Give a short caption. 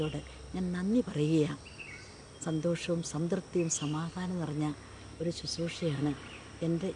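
A woman talking in Malayalam, with a steady high chirring of insects behind her voice.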